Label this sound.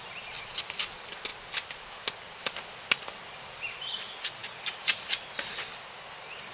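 bamboo shoot peeling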